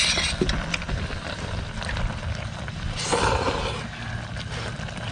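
Ramen noodles being slurped: a short slurp right at the start and a longer one about two and a half seconds in, over a steady low hum.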